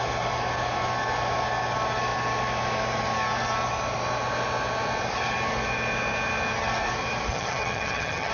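Handheld hair dryer running steadily, its air blowing wet pouring paint out across a canvas.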